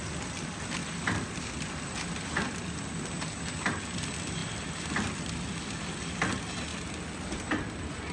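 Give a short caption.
KT 350BD horizontal flow-wrap (pillow) packing machine running.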